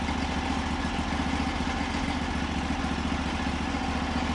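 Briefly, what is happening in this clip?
Norwood HD36 portable band sawmill's engine idling steadily.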